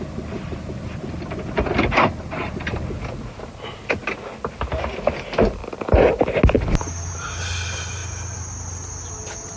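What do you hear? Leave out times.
Scattered knocks and clicks of handling inside a truck cab over a low hum.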